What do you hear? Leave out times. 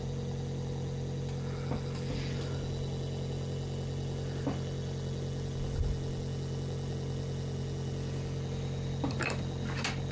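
Steady low electrical hum from a bench motor and power-supply setup, with scattered light clicks and taps.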